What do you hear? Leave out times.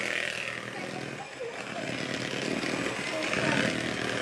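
Handheld electric mixer running steadily, its beaters whisking butter, sugar and eggs into cake batter.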